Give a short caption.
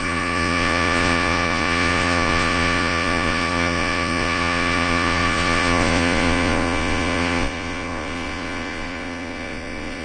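Electric motor and propeller of an RC foam trainer plane, heard from an onboard camera.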